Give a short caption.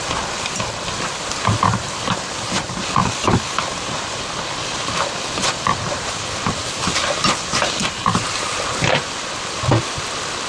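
Stir-fried beef noodles sizzling in a frying pan while a wooden spatula and chopsticks toss them.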